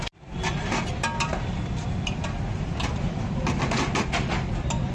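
Steel spoon clinking and scraping against a steel pot as thick potato bhaji is scooped out, a series of short metal clinks over a steady low rumble of road traffic.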